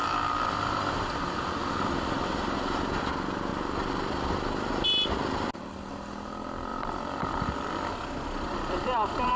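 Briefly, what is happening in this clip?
Motorcycle ride through heavy traffic.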